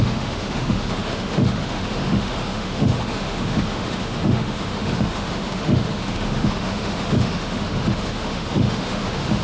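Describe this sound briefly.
Car windshield wipers running in a steady rhythm, heard from inside the car.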